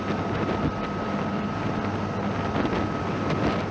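AH-1Z Viper attack helicopter running on the ground and lifting off, a steady rush of rotor and turbine noise with a low hum and a thin high whine, while a second helicopter hovers nearby.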